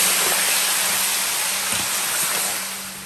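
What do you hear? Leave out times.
Guinea fowl pieces sizzling and browning in a large metal pan.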